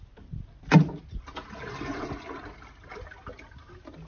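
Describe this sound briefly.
Rainwater being drawn into a watering can.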